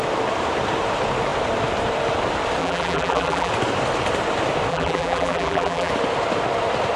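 Ride-on miniature train running slowly along its track, heard from a passenger seat: a steady rolling rumble of wheels on rail with a faint steady whine.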